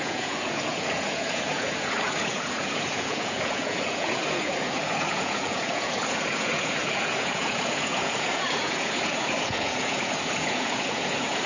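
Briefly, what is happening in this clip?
Shallow rocky mountain stream flowing steadily over and between stones, a continuous babbling rush of water.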